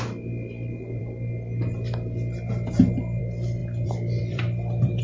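Light knocks and clicks of a gloved hand wiping ceramic wall tiles with a cloth, one sharper knock about three seconds in. Under it runs a steady hum with a thin high whine.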